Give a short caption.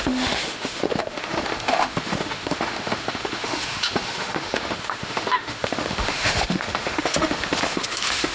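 Heavy rain falling steadily, with the crackle and occasional sharp pops of a small wood fire burning in a pocket stove.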